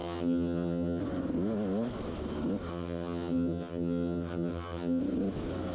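Dirt bike engine revving up and dropping back again and again as the rider works the throttle through the trail, the pitch climbing and falling every second or so.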